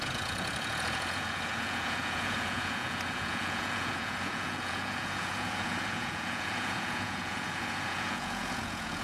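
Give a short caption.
Farmtrac tractor's diesel engine running steadily while pulling a loaded mud trolley.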